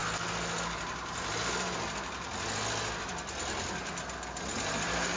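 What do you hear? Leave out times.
UAZ-469 engine running at low revs, its pitch rising and falling several times as the throttle is worked while the truck crawls over rocks.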